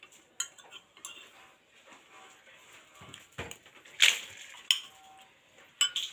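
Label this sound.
cutlery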